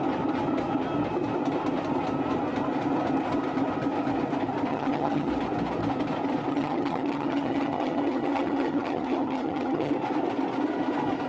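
Loud, continuous din of a packed festival crowd, with a dense fast clatter running through it.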